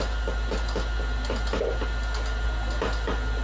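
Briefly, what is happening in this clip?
Electric stand mixer running steadily with a hum and a thin whine, mixing fruit cake batter as flour is added.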